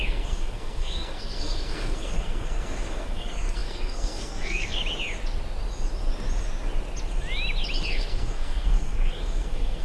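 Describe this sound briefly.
Songbirds singing in spring woodland.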